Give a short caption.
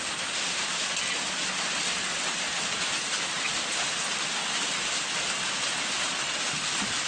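A steady, even hiss like falling rain, with a few faint light clicks.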